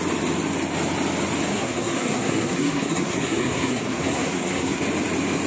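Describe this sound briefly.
Maxxi Bimo 102 rice combine harvester's engine running steadily, with the machinery turning continuously.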